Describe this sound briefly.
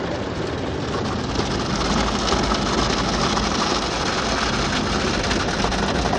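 Rotating brushes of an automatic car wash scrubbing over the car's windows and body with water spraying, heard from inside the cabin: a steady, rushing scrubbing noise.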